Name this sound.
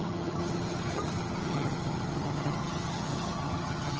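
freight train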